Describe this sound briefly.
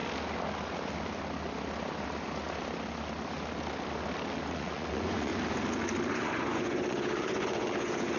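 Grumman TBM-3E Avenger's Wright R-2600 fourteen-cylinder radial engine running at low taxi power, propeller turning.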